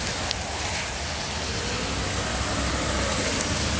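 Steady outdoor noise: a constant low rumble with an even hiss over it, and a couple of faint crinkles from a plastic bag being handled.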